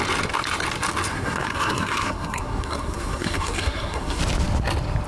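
Close-miked chewing and biting of Popeye's Cajun fries: irregular moist crunches and mouth sounds, over a steady low hum.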